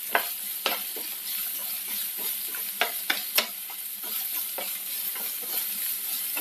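Sliced onions sizzling in hot coconut oil in a white-coated frying pan, stirred with a wooden spatula that scrapes and clicks against the pan at irregular moments.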